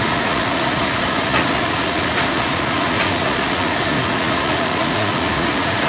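Steady fan-like hum and hiss, with a few faint ticks.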